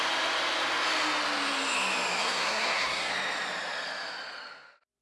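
Benchtop table saw running free with no wood in the blade, then winding down, its whine falling steadily in pitch from about two seconds in. The sound fades and cuts off abruptly about five seconds in.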